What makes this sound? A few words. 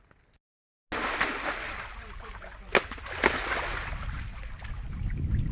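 water splashing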